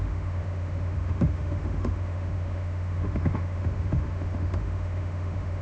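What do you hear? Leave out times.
Steady low electrical hum.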